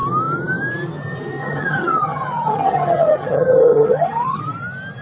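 An emergency-vehicle siren wailing. Its pitch climbs over about a second and a half, sinks slowly for about two seconds, then climbs again near the end. Under it runs a steady low rumble of vehicle noise.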